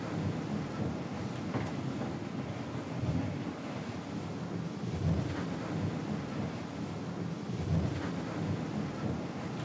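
Onboard noise of an ocean-racing yacht under way: a steady low rumble and rush of water and wind on the hull. Heavier surges come near the start, about five seconds in, and about seven and a half seconds in.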